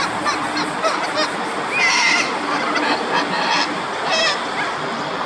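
Waterfowl calling: a string of short wavering calls, the loudest about one and a half seconds in and another just past the middle.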